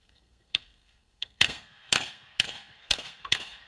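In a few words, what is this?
shotgun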